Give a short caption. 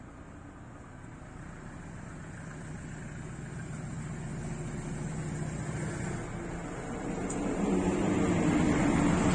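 Indonesian KAI diesel-electric locomotive hauling a passenger train, its engine working hard as it climbs a grade.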